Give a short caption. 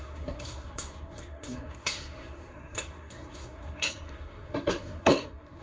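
A metal fork clinking and scraping against a ceramic bowl of guacamole in scattered small clicks.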